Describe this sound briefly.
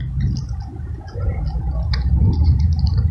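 A young cat crunching dry kibble: a quick, uneven run of small clicks.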